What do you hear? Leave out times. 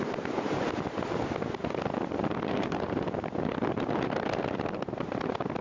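Airflow buffeting the microphone of a camera carried in free flight.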